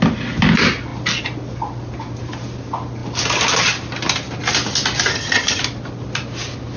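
A sharp knock about half a second in, like a cordless drill being set down on a wooden floor, then crackly rustling and crinkling as a printed paper or plastic sheet is picked up and unfolded by hand.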